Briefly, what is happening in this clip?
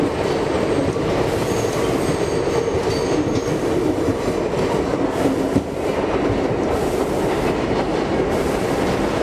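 Running noise inside a moving R42 New York City subway car: a steady rumble of the wheels on the rails.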